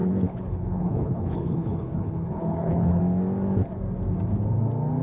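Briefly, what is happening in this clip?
Stage 3 big-turbo MK7 VW Golf R's turbocharged four-cylinder engine pulling hard under acceleration, heard from inside the cabin.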